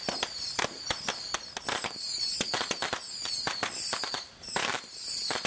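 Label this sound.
firecrackers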